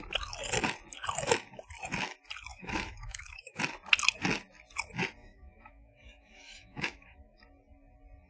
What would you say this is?
Sound effects > Human sounds and actions
I each some very crunchy potato chips very loudly. I did not clean it up, I leave that to you to do in your preferred method! Recorded with my H1essential Handy Recorder